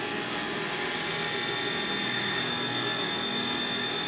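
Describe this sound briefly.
Corded electric hair clippers buzzing steadily as they shave long hair off the side of a head.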